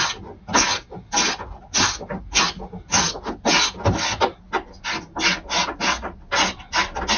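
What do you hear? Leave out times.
Hand ratchet with a socket working a nut on a car door's window-regulator mounting.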